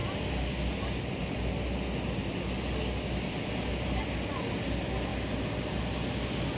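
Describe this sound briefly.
Steady noise on the open deck of a moving passenger ferry: the ship's low engine drone mixed with wind and water rushing past.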